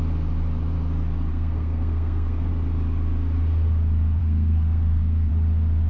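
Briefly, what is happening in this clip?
Diesel engine of a John Deere 7710 tractor running steadily, heard from inside its cab, together with a combine unloading grain through its auger into the grain cart.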